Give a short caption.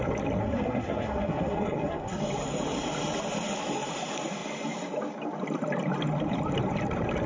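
A scuba diver breathing through a regulator underwater.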